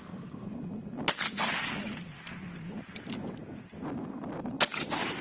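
Two rifle shots about three and a half seconds apart, each a sharp crack followed by a brief echo, the second slightly louder, with a few fainter cracks between them.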